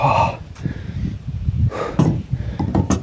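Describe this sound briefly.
A man's heavy breathing during strength training.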